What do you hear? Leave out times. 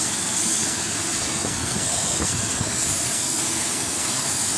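Steady running noise of a rubber profile extrusion and vulcanization line: a continuous hiss over a low machine hum, with no distinct strokes.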